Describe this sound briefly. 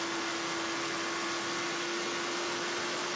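Sport motorcycle engine held at high revs at very high speed, its note rising slowly.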